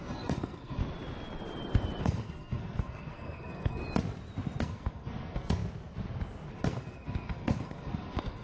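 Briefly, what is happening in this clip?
Aerial fireworks display.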